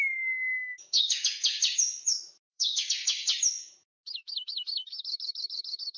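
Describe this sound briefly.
Songbird singing: a string of varied phrases of quick chirps and warbles with short gaps between them.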